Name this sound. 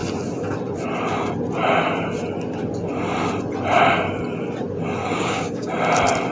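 breathing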